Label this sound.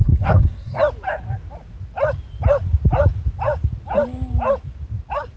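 dog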